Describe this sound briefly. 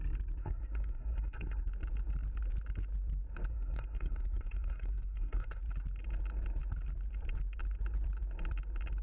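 Riding noise from a mountain bike on a rough dirt trail: a steady low rumble of wind buffeting the microphone with constant rattling and clattering from the bike and camera mount over bumps.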